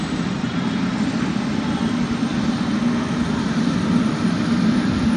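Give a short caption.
Turbine helicopter running on the ground: a steady engine and rotor noise with a thin high-pitched turbine whine that slowly rises in pitch.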